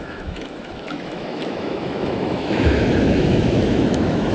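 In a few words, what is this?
surf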